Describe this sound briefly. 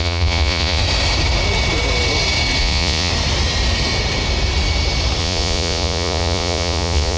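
Emirates Airbus A380's four jet engines at takeoff power.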